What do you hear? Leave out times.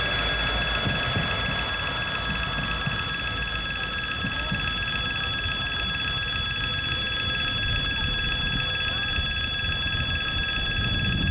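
Level-crossing warning bell ringing steadily, a continuous high ringing that doesn't change.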